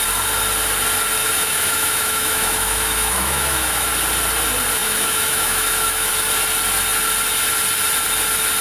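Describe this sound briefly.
Large vertical sawmill band saw running steadily with a constant whine as wooden planks are fed through it and sawn.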